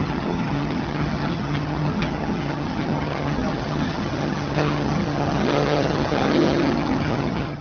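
Indistinct voices of people talking over a low, uneven background rumble.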